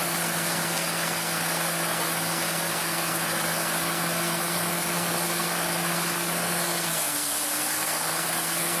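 Nuffield tractor engine running steadily as it tows a Dronningborg D600 trailed combine harvester through wheat, with the constant rushing noise of the combine's machinery behind it. The engine note sags about six and a half seconds in, then climbs back.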